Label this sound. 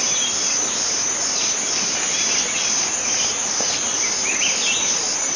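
insect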